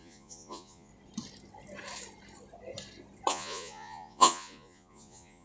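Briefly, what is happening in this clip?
A bare hand squeezing and tossing grated beetroot, cabbage and carrot in a steel bowl: soft, wet squishing and rustling.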